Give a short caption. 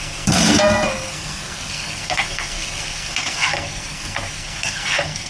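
Prawns and vegetables being stir-fried in a wok: a spatula scrapes and knocks against the pan over a steady sizzle.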